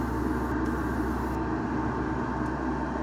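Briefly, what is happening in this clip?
Steady hum of a small electric motor running throughout, with the hiss of an airbrush spraying a fade coat of paint.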